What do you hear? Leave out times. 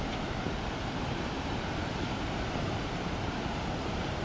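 Hidden Falls on Cascade Creek: a steady, unbroken rush of falling and tumbling water.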